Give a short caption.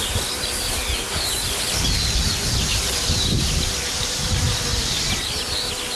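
Many small birds chirping.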